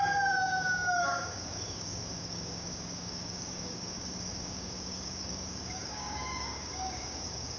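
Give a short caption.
Roosters crowing.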